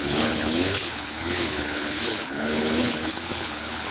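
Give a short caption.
Brush cutter with a Kawasaki TJ45 two-stroke engine running and revving up and down as the throttle is worked.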